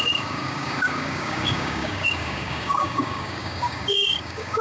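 Yamaha motorcycle riding slowly in heavy traffic, heard through a wireless mic inside a closed-visor helmet: a steady low engine hum with wind and road noise. A few short horn beeps from the surrounding traffic cut through, the loudest near the end.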